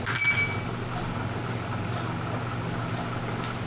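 A single sharp metallic clink with a brief, bright high ring a moment in, from brass anniversary-clock parts striking as the movement is lifted off its base.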